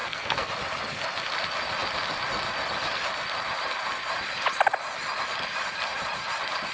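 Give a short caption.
Cyrusher Ranger electric bike riding over a rough gravel and dirt track: a steady rattle and crunch of tyres and frame on the stones.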